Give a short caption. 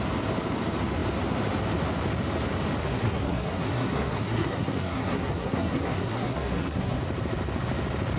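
Steady drone of a helicopter's engine and rotor heard from inside the cabin, with a faint high whine throughout.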